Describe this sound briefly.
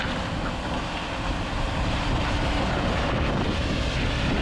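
Iveco Strator bullnose lorry, pulling a loaded low-loader trailer, running on its diesel engine and getting louder as it turns onto the lane and comes closer. Wind buffets the microphone.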